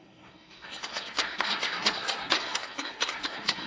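Audience applauding, beginning about a second in and thinning out near the end.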